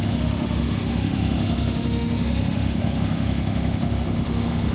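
Inboard diesel engine of a wooden abra water taxi running steadily, a loud, even low drone heard from on board while the boat is under way.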